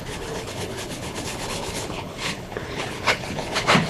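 Abrasive sanding block rubbed gently back and forth over a black plastic fuse box cover, scuffing (keying) the smooth surface for primer. Faint, quick scratchy strokes, with a couple of louder ones near the end.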